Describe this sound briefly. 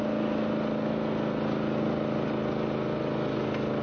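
The Honda GX390 single-cylinder engine of a BCS 740 two-wheel tractor runs steadily under load, driving a flail mower through grass.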